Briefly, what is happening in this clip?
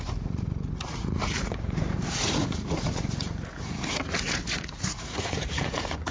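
Small paper cards or photographs being handled and flipped through by hand: close-up rustling with light taps and clicks.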